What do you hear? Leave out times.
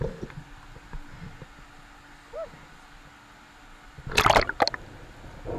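Water sloshing and splashing around a spearfisher floating at the sea surface between dives.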